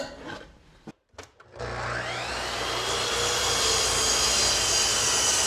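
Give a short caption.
Drill press boring a quarter-inch hole in a white oak board, the motor running steadily.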